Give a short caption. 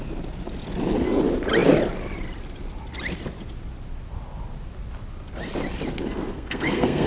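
Redcat Landslide RC truck's brushless electric motor whining up and down in about five bursts of acceleration, its pitch rising and falling with each throttle blip, with the tyres running over dirt and grass.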